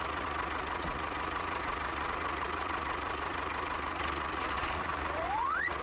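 Tractor engine running steadily with a low throb. Near the end a loud whistle rises sharply in pitch.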